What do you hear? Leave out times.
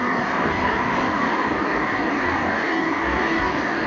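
Alstom Citadis Spirit light-rail train of the O-Train Confederation Line pulling out of the station past the platform: a steady rumble of wheels and running gear with a faint motor whine.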